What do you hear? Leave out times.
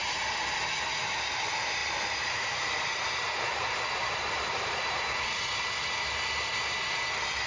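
Handheld hair dryer running steadily, blowing hot air on a tablet's glass to soften the screen adhesive before it is pried open. Its rush of air carries a steady high-pitched motor whine.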